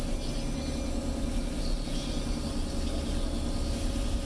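Steady low rumble of a car driving along a road: engine, tyre and wind noise picked up by a camera mounted outside through the sunroof.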